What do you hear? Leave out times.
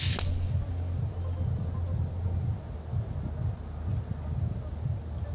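A pre-charged pneumatic air rifle with a moderator fires one shot: a sharp crack.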